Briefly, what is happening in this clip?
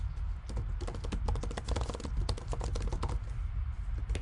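Typing on a computer keyboard.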